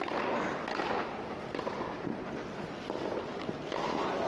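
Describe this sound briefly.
Tennis ball struck by racquets in rallies on a grass court, a series of sharp pops.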